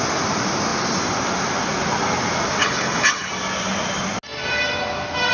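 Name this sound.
light rail train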